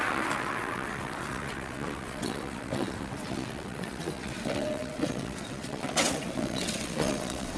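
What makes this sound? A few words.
tram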